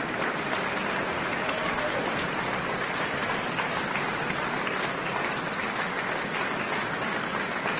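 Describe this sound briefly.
Audience applauding steadily.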